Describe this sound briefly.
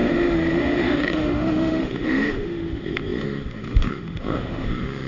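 Pit bike engine being ridden, revving up and down with the throttle, its pitch rising and falling over and over, with a few sharp knocks.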